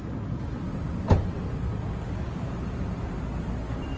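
A car door shut once: a single sharp thud about a second in, over a steady low background rumble.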